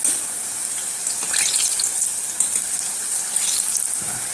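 Aubergine slices deep-frying in hot oil in a steel pot, a steady sizzle, with clicks of metal tongs against the pot as the slices are turned; one sharp click about a quarter second in.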